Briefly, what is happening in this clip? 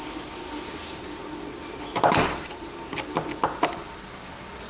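Metal clicks and knocks of a screwdriver working the screws of an old Union cylinder nightlatch's cast lock case on a door.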